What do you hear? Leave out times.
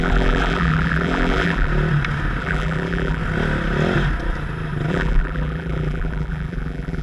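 Four-stroke single-cylinder dirt bike engine ridden on a dirt track, its revs rising and falling with the throttle, heard from a helmet-mounted camera. Heavy low thumps hit the microphone several times.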